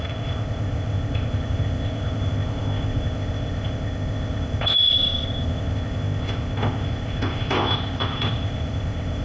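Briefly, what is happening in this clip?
Electrocardiograph keypad beeping as its buttons are pressed: three short high beeps.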